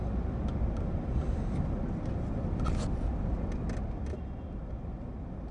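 Steady low background rumble, like distant traffic, with a few faint light clicks in the middle; it drops slightly about four seconds in.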